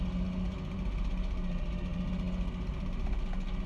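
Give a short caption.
Tractor engine and Sittler compost windrow turner running steadily as the turner works through a compost windrow.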